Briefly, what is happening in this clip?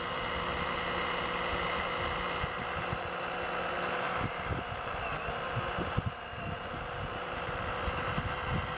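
Fluid-extraction pump running steadily, sucking CVT fluid out of the transmission from the top through a hose.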